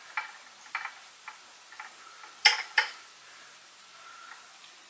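Kitchen knife sawing into the crust of a steamed suet pudding on a plate: faint, irregular ticks and scrapes as the blade works through the pastry, with two sharper clicks close together about three seconds in.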